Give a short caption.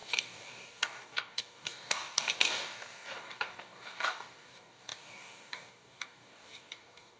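Irregular metallic clicks and clinks of a wrench, with a pipe over its handle for leverage, being worked on the hydraulic line fitting of a Ford 2000 tractor as the fitting is unscrewed.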